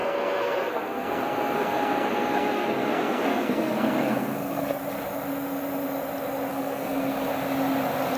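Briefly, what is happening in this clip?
Fire truck responding with its warning devices sounding over engine and road noise: siren tones glide up and back down.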